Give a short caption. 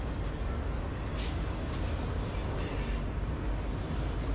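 Freight train cars rolling past, a steady rumble of steel wheels on the rails.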